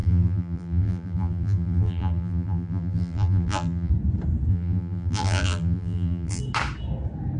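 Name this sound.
metal parts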